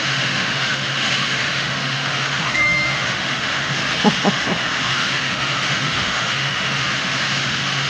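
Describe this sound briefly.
A long double-stack intermodal freight train rolling past, its container cars making a steady rumble and rush of wheels on rails.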